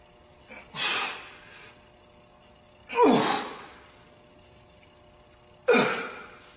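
A man's forceful breaths with the effort of barbell reps: three sharp exhalations about two and a half seconds apart, the second and third louder, each falling in pitch like a strained grunt.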